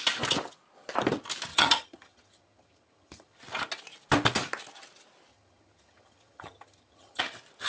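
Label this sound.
angle grinder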